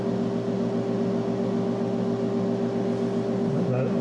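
Steady electrical hum from mains-powered bench equipment: a low buzz with one stronger, higher tone held unchanged, over a faint hiss.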